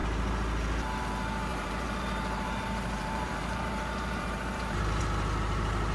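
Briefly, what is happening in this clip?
Tractor engine running steadily under way, heard from inside the cab, its low tone and loudness shifting a few times.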